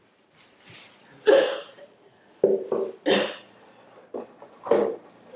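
A woman coughing and retching in a series of about five separate bursts, the loudest about a second in.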